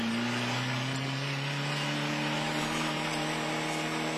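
1994 Mitsubishi Eclipse GST race car's turbocharged four-cylinder engine pulling hard in gear, its note rising slowly and steadily.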